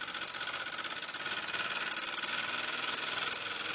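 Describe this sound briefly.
Mamod SP6 single-cylinder model steam engine running fast, a rapid stream of steam exhaust beats with a hiss.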